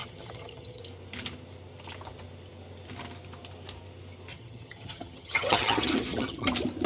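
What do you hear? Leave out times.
Wet raw peanuts in their shells being handled in a bowl of water and dropped into a plastic colander, with scattered light clicks and small splashes.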